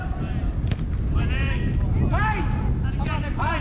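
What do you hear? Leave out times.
Wind noise on the microphone, with footballers' short shouted calls across the pitch.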